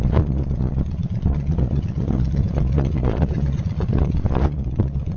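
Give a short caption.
Cruiser motorcycle engine running as the bike rolls slowly over dirt, with wind buffeting the camera microphone in irregular gusts.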